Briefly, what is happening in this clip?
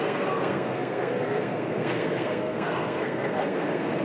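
Trolley cars running on street rails, their wheels clattering steadily over the track amid street noise.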